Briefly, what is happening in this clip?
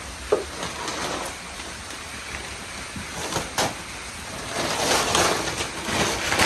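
Pigs eating feed pellets off a concrete floor: a steady noisy crunching and rooting.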